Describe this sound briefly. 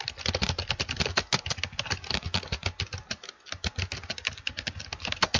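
Computer keyboard typing.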